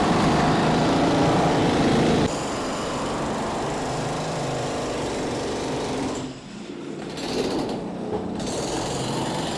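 Loud machinery running. Its sound changes suddenly about two seconds in, and it drops away briefly about six seconds in.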